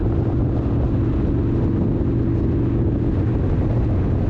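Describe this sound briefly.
Harley-Davidson V-twin motorcycle engine running steadily at highway cruising speed, heard from on the bike, with a constant rush of wind and road noise.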